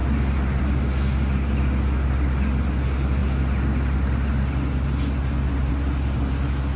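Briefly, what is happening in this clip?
Steady low drone of diesel construction machinery engines running, unbroken throughout.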